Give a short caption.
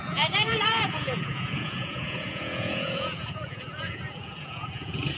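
Motorcycles and cars running past at low speed, a continuous mix of small engines, with people's voices mixed in.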